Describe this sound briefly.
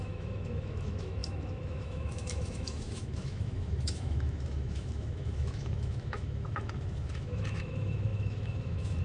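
Rooster pecking at a concrete floor: a few faint sharp taps over a steady low rumble.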